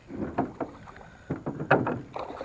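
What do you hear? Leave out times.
A hooked pacu splashing at the water's surface beside a small boat as it is played on the line.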